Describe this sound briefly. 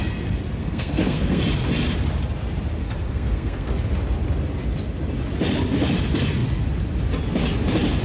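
Freight train of boxcars rolling past close by.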